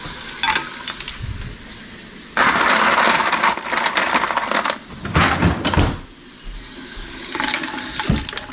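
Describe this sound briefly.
Ice cubes clattering and clinking as they are tipped onto blanched green beans to chill them.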